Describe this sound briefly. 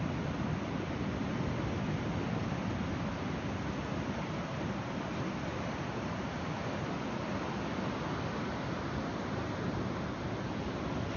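Ocean surf washing onto a sandy beach: a steady, even rush of small breaking waves.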